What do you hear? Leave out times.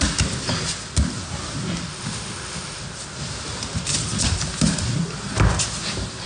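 Grappling on foam gym mats: bodies and limbs thumping, sliding and shuffling on the mat.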